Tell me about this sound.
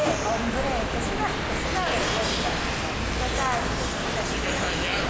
collab-20210224 ResidenciaRamonLlull Humans Transit Quiet Nice
Urban Ambience Recording at Residencia Ramon Llull, Barcelona, February 2021. Using a Zoom H-1 Recorder.
Transit, Nice, ResidenciaRamonLlull, Humans